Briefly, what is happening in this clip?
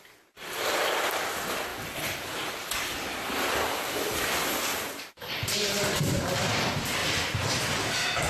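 People scrambling over loose rock.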